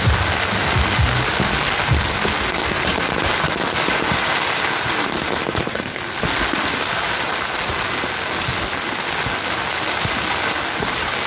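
Steady rain falling on wet stone steps and grass, a constant hiss with scattered sharper drip taps, most of them in the middle of the stretch.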